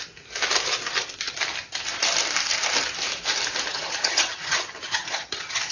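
Packaging crinkling and rustling as it is handled, a dense run of short crackles.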